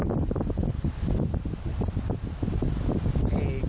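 Wind buffeting the camera's microphone: a heavy, gusting rumble that drowns out other sound.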